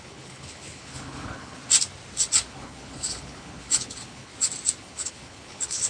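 Fine-tip metallic marker drawing on heavy black paper: faint, scratchy little strokes, about a dozen of them in irregular succession, starting about one and a half seconds in.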